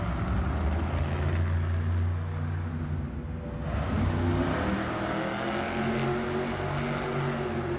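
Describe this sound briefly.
Bigfoot monster truck's engine revving hard as it spins in circles on a dirt floor.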